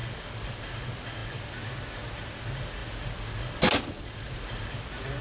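A Win&Win recurve bow shot: one sharp crack about three and a half seconds in as the string is loosed and the arrow flies.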